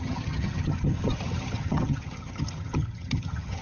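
Small waves lapping against the hull of a fishing boat, with a few dull slaps, the loudest about a second in, over a low steady rumble.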